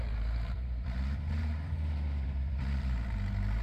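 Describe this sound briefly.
Tractor diesel engine running under load, its pitch rising and falling as it revs through deep mud.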